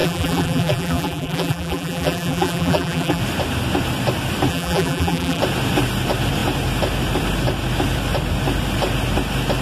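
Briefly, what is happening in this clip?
Inside a truck cab on a wet highway: the engine's steady low drone under a constant hiss of tyres and spray, with rain hitting the windshield in many small, irregular ticks.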